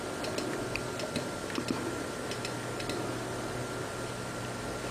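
Computer mouse button clicking: a handful of faint clicks, with two louder ones close together about two seconds in, over a faint steady hum.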